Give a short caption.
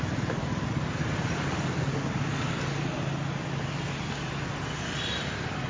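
Street traffic noise: motorbike engines running close by, with a steady low hum.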